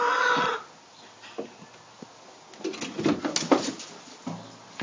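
A hen calls once, a drawn-out note at the start, then a cluster of knocks and rustles about three seconds in, from handling at the wooden nest boxes.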